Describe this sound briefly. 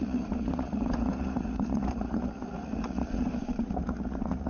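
Mountain bike riding fast down a rough forest singletrack: wind buffeting the microphone, tyres running over dirt, and the bike rattling and clattering over roots and rocks.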